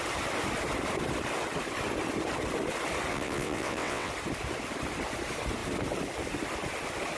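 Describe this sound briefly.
Wind gusting over the microphone and heavy rain falling: a steady rushing noise with small swells. The wind comes from the supercell's rear-flank downdraft moving in.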